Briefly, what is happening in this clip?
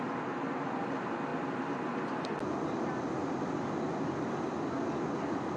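Steady jet airliner cabin noise in flight: engine and airflow noise heard from a window seat inside the passenger cabin.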